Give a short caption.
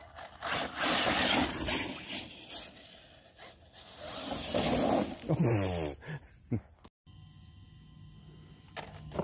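Arrma Talion RC truggy with a 1700 kV brushless motor on 4S being driven hard over rough ground.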